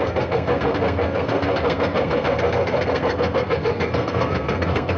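Diesel engines of tracked excavators running while they clear rock debris, with a rapid, even pulse.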